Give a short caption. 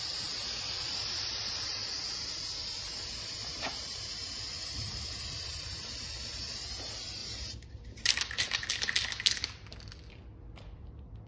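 Aerosol spray can spraying coating onto a clay oni-gawara roof tile.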